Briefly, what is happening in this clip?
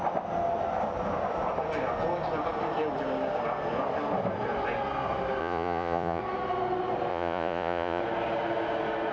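Running noise inside an E233-series electric train's motor car: the traction motors whine in several tones that fall steadily in pitch, the sign of the train slowing down.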